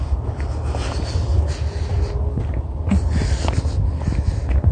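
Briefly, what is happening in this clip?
Footsteps through grass and along a dirt path, with a steady low rumble and scattered irregular knocks.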